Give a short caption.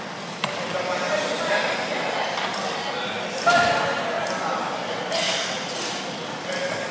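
Indistinct chatter of many voices in a large hall, with no single speaker standing out.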